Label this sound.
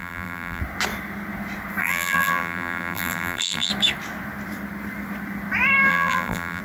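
cat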